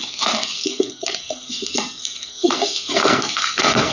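Black plastic wrapping rustling and crinkling in irregular strokes as hands pull and handle it inside a cardboard box, loudest a little past the middle.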